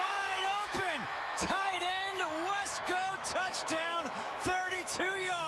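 A television play-by-play commentator calling a touchdown in a raised, excited voice, over steady stadium crowd noise.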